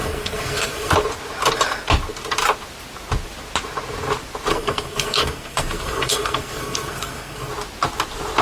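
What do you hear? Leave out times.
Hand-cranked die-cutting machine being worked: irregular clicks and knocks as its cutting plates are fed through and its crank handle is turned.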